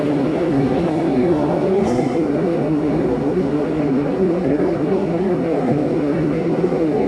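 Steady, loud rumble of an airliner's engines and airflow heard inside the passenger cabin, as the plane takes off or climbs.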